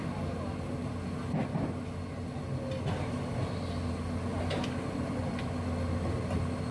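Tracked excavator's diesel engine running at a steady idle, with a few sharp knocks over it, the loudest about a second in.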